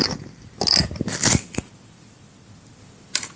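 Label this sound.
toy train motor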